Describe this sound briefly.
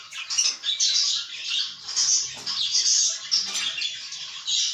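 Several caged budgerigars chattering and warbling without pause, a dense run of quick, high, overlapping chirps.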